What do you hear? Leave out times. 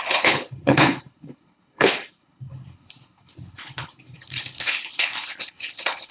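Hockey trading-card pack wrappers crinkling and tearing open, with cards being handled and slid against each other. The sound is a run of short, irregular rustles and rips, some loud, with brief pauses between them.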